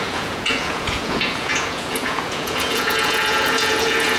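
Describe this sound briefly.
Used engine oil trickling in a thin stream from the oil filter mount of a Mazda 3's 1.6 engine, with scattered drips, as the old oil drains out.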